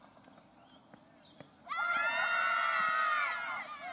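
Cricket fielders shouting an appeal together: several women's voices in one loud, held cry that starts about two seconds in, lasts nearly two seconds and then fades.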